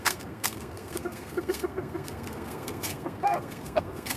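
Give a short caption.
Chickens clucking now and then, with many sharp clicks and taps scattered throughout.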